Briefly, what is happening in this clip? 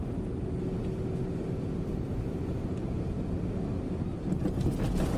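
Car cabin noise while driving: a steady rumble of engine and tyres on the road, mixed with wind.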